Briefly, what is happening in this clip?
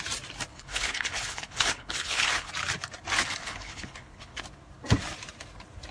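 Handling and rummaging among items on a shelf.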